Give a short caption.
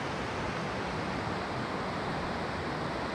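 Steady rush of a large spring-fed stream running as whitewater over rocks, an even roar without pauses.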